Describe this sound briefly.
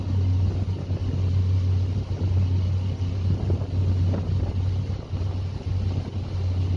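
A ferry boat's engine running steadily under way, a steady low drone, with a rush of wind and water over it.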